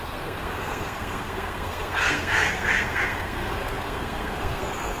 Narrowboat on the River Lea
Narrowboat passing by on the River Lea
Hoddesdon, Essex, UK